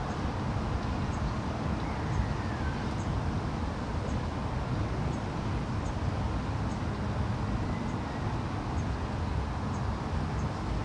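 Steady outdoor background rumble, heaviest in the low end and buffeting unevenly, with faint high ticks every second or so.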